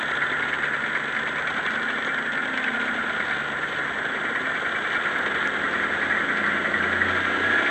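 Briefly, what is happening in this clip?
Tracked snow-trail groomer's engine running steadily under load as it tows a grooming drag through snow, its low note rising and falling a little, under a loud steady high-pitched rushing noise.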